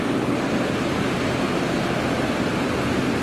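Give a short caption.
An Airbus A320-232's IAE V2500 jet engines run with a steady, even rushing noise as the airliner rolls out on the runway after landing.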